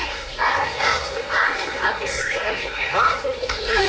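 Small children's voices: wordless chatter, babble and short high-pitched calls of toddlers at play.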